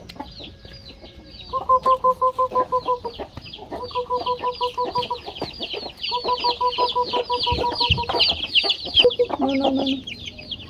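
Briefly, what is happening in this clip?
Small chicks peeping constantly and rapidly, with a hen clucking in short runs of quick calls.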